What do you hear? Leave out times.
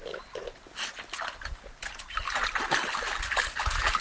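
A black Labrador–Belgian Shepherd mix dog wading and splashing in a shallow stream, the water sloshing in irregular bursts.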